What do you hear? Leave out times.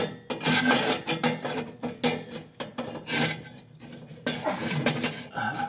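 Metal scraping and grating in irregular strokes, with some clinking, as a flathead screwdriver pries at a bent exhaust pipe collar to open it so the pipe can slide on.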